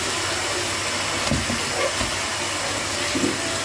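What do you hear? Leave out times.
Lamb, onions and chopped tomatoes sizzling in a pot with a steady hiss, and a few soft clicks of a spoon against the pot.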